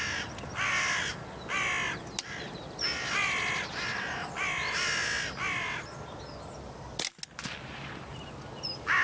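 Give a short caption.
Hooded crows cawing.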